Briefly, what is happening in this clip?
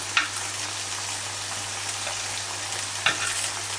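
Sliced potatoes deep-frying in hot oil.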